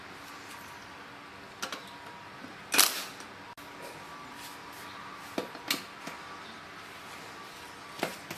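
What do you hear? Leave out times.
Scattered sharp knocks and clunks of plastic and metal as a motorcycle's hinged seat is fitted and set down. There are about six.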